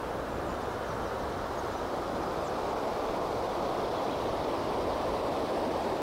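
A shallow river rushing over stones and a stony riffle, a steady rush of water that grows a little louder about halfway through.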